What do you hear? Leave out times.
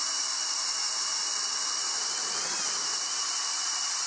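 Hart 20-volt brushless cordless drill in low gear (speed 1) boring a 1 1/8-inch speed bit through two pressure-treated 2x4s: the motor and gearbox run steadily under load with a steady high whine, driving through the wood without stalling.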